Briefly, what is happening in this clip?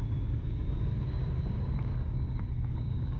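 Motorcycle ride heard from the rider: a heavy, steady wind rush on the microphone over the Triumph Street Triple's three-cylinder engine running under way.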